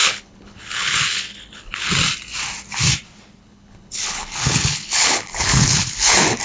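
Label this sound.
leather gloves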